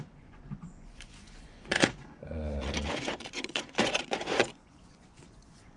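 Small metal finds and marbles clicking and rattling in a plastic tub as a gloved hand sorts through them, with one sharp click about two seconds in. A short low hum comes about two and a half seconds in.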